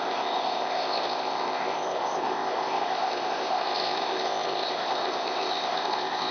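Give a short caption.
John Deere 5045D tractor's three-cylinder diesel engine running steadily as it works through wet paddy mud on half-cage wheels. Faint, short, high-pitched chirps recur over it.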